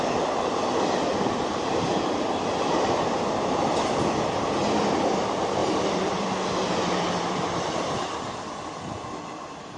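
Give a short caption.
An express train running through a station platform at speed without stopping: a loud, steady rush of coaches and wheels on rail, with some clatter over rail joints.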